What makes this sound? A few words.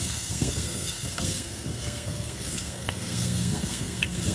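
frying food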